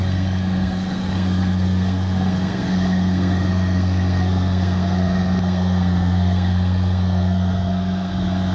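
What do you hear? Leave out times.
Kubota DC70 rice combine harvester's diesel engine running steadily under load while cutting and threshing, a constant low hum.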